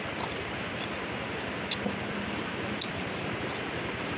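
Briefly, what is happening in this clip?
Steady hiss of flowing river water, with a few short, sharp crunches and clicks scattered through it.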